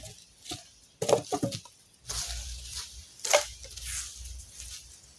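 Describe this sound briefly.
Wooden sticks and logs knocking and cracking as they are handled and stacked, about a dozen sharp, irregular knocks, with leaf litter rustling between them.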